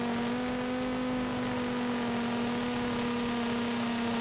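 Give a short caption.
DJI Mavic Pro quadcopter's propellers and motors buzzing steadily as it hovers and descends to land.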